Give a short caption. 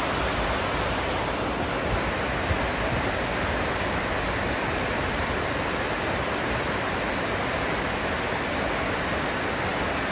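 Steady rushing of river water flowing over rocks, an even hiss that holds unchanged throughout.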